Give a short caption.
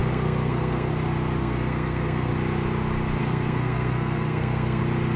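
A motor running steadily: a low, even drone that holds the same pitch and level throughout.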